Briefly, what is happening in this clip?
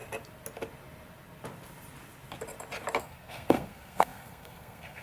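Scattered light clicks and taps of handling: a steel square being moved off a molded glider wing panel and fingers pressing a small wing servo into place in its bay.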